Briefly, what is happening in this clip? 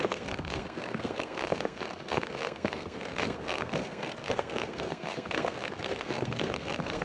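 Footsteps crunching through shallow snow, about 5 cm deep.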